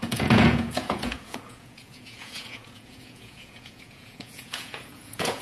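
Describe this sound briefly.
Plastic grocery bags crinkling and packages and jars being handled and set down on a cupboard shelf.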